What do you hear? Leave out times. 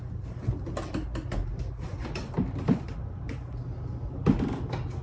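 Footsteps and creaking on old hardwood floorboards: scattered light knocks and short squeaky creaks.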